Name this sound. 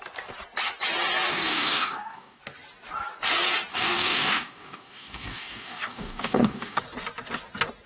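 power tool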